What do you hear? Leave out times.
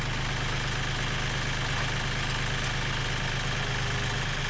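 Compact tractor engine idling steadily.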